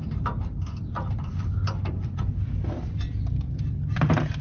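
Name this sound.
hand tools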